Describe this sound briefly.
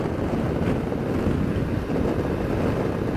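Steady loud wind rush and buffeting on a rider's microphone, with road noise, while riding a Suzuki V-Strom 650 motorcycle at about 60 mph in gusty wind.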